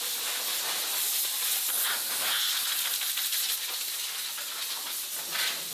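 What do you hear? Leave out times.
Hand-held grinder working the car's steel roof frame down to bare metal.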